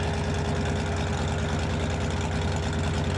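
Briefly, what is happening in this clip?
Rotec radial engine of a Blériot XI replica running steadily at a low, idle-like speed while it turns the propeller.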